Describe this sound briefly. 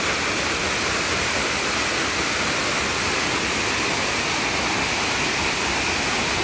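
Waterfall cascading over rocks into a pool: a steady rush of falling water.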